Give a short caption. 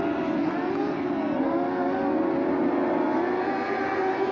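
A pack of dwarf race cars with motorcycle engines running hard, a loud continuous drone of several engines at once.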